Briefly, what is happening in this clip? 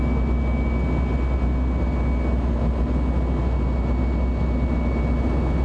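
Airbus A320 turbofan engine heard from a window seat inside the cabin during the climb. It makes a steady, loud drone with a deep rumble and a few steady humming tones over it.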